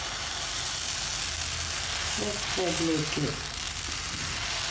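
Dosa batter sizzling as it is ladled onto a hot dosa pan. A steady frying hiss builds over the first second and holds.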